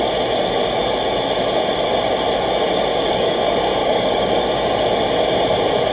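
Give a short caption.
Steady road noise of a car driving at highway speed through a road tunnel, heard inside the car's cabin.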